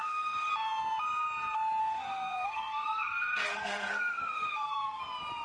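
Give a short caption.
Several fire truck and police sirens sounding at once in overlapping rising and falling wails.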